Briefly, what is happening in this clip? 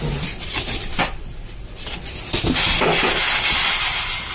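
Embossed paper gift envelopes being handled: papery rustling and sliding as they are lifted, flipped and laid on a stack, with a few light taps.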